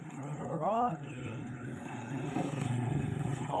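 Steady low hum of a running motor-vehicle engine, growing louder in the second half and then easing off.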